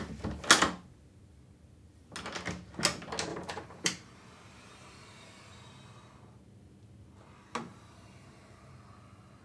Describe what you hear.
Sound effects > Objects / House appliances
loud hotel door
close, closing, field-recording, opening, hotel, loud, door